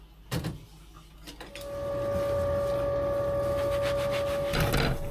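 Washing up at a kitchen sink: a knock about half a second in, then a steady hiss with a faint whine for about three seconds, ending in a short clatter of dishes near the end.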